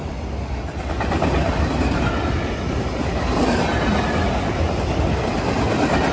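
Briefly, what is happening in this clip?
Freight train cars rolling past at speed, a dense rumble of steel wheels clacking on the rails.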